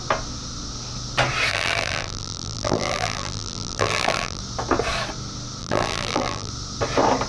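Metal griddle scraper scraping across a hot Blackstone steel griddle top in repeated strokes, about one a second, with sharp metal clinks, pushing sugary barbecue sauce residue into the grease trap before it caramelizes. Cicadas drone steadily in the background.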